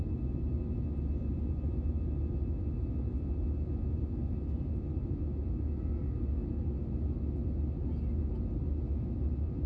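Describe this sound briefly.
Steady cabin noise inside an Airbus A320neo in flight: a constant low rumble of the engines and airflow past the fuselage, with a few faint steady tones above it.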